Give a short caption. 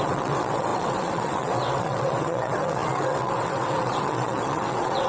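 Steady low drone of a distant firefighting helicopter under outdoor background noise, with a few short bird calls now and then.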